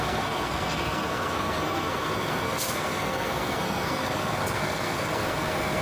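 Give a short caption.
Vac-Con sewer-cleaning truck running steadily, a constant whine over the machinery noise.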